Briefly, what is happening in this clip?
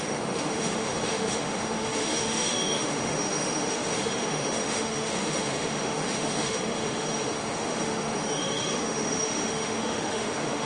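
Fire apparatus pumps and engines running at a house fire: a steady mechanical noise with a constant hum and a thin high whine. Scattered faint crackles and brief high squeaks come through over it.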